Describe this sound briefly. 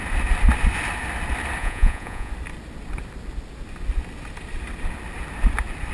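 Mountain bike riding down a rough dirt singletrack: frequent knocks and rattles as it jolts over bumps, tyres crunching on dirt, and a low wind rumble on the helmet-mounted microphone.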